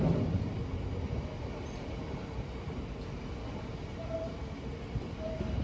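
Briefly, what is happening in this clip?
Empty open box wagons of a stone train rolling past at low speed, their wheels rumbling and clattering over the track.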